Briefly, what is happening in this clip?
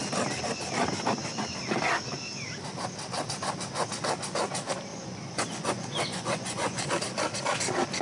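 Large knife slicing and paring the rind off a raw jackfruit on a wooden chopping board: many short cutting strokes and knocks on the board, with rubbing and scraping between them.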